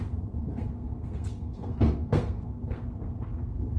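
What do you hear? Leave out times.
Clicks and knocks from a pickup truck's door and cab.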